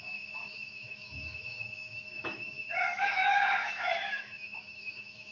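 A faint bird call, once, lasting about a second and a half a little past the middle, over quiet room noise with a thin steady high-pitched tone.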